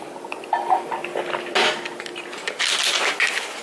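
Clinks and knocks of small hard objects being handled, with one sharp knock a bit under two seconds in and a short run of clicks near the end.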